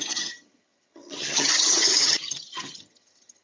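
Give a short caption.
Cherries dropped into a stainless steel bowl in a kitchen sink.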